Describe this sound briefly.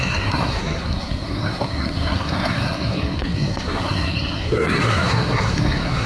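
River water lapping and sloshing around legs wading in a shallow river. A few sharp clicks stand out over it, along with some short, high chirps.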